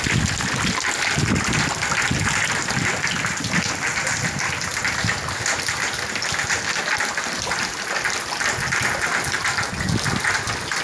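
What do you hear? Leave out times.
Heavy rain falling steadily: a dense, even hiss of drops with many small splatters and ticks.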